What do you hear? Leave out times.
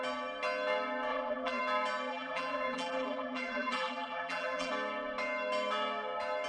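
Peal of swinging church bells heard close up in the bell tower.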